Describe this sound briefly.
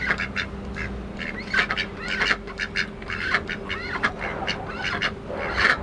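Aigamo ducks quacking in rapid runs of short calls.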